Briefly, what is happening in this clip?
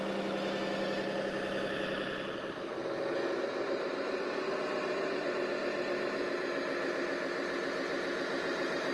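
Simulated diesel engine sound of a radio-controlled MAN dump truck, running steadily like an idling truck.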